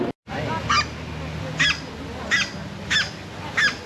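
Waterfowl calling on a pond: a short, high honk repeated about every two-thirds of a second, five times.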